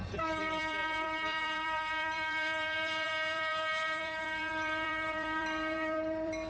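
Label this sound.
train horn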